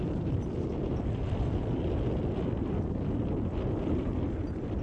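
Wind buffeting the microphone: a steady, loud low rumble of gusts with no separate events.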